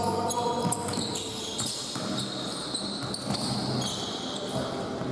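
Indoor ball game on a hard court: a ball bouncing repeatedly and shoes squeaking in short high bursts, with players' voices calling out.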